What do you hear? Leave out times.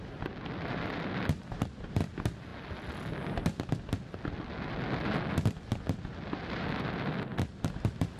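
Aerial fireworks shells bursting overhead in rapid, overlapping bangs.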